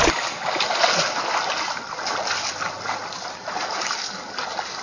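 A loud splash of water as a swimmer pushes off from a pier into a lake, followed by fainter, uneven splashing of swimming strokes that slowly fades.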